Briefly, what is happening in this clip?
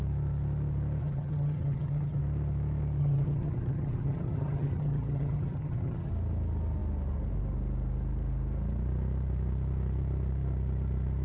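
CF Moto side-by-side engine running under way.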